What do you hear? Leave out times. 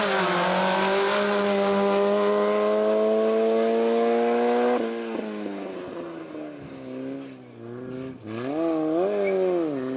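Citroën Saxo race car's engine revving hard, its pitch climbing and dropping again and again as the driver accelerates and lifts between cones.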